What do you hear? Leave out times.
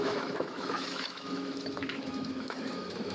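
Diesel engine of a SANY crawler excavator running while its bucket dumps broken quarry rock into a steel tipper body, the rocks clattering and banging.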